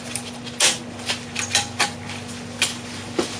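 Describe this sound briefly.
Scattered light metallic clicks and taps.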